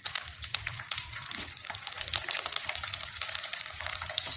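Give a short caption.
Hot oil sizzling and crackling in a wok as pieces of smoked fish fry, with dense spattering pops throughout.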